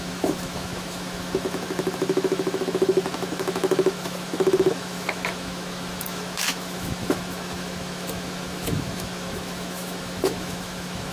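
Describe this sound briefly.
Cast-iron hydraulic control valve body and hand tools being handled on a workbench: scattered knocks and clicks.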